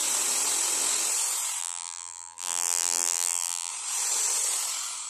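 Electric drill with a 6 mm bit boring into a small block of teak. The drilling noise starts abruptly, eases off briefly about two seconds in, picks up again, then tails off toward the end.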